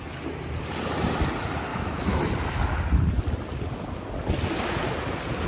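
Small waves breaking and washing over a pebble beach in rising and falling rushes, with wind buffeting the microphone.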